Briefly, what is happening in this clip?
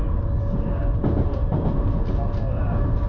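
Island Line Class 484 electric train running at speed, with a steady two-note whine under irregular clicks and rattles of the wheels on the track.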